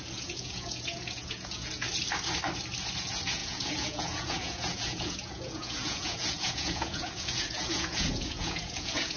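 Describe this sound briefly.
Garden hose water running and splashing onto a scooter's rear wheel and underside and onto wet concrete, a steady spatter of rinse water.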